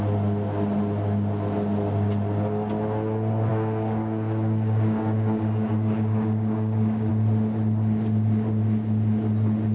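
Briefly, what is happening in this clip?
Cabin noise of a BAe Jetstream 31's Garrett TPE331 turboprop engines, heard from a seat beside the left engine: a steady whine and drone.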